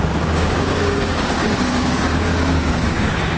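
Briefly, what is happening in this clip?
Rear-loading garbage truck's engine running as it drives past along with other street traffic.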